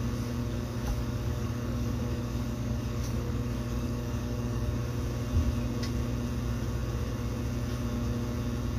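Steady low electrical hum of kitchen room tone, with a few faint clicks and a soft knock as kitchen items are handled at the counter and sink.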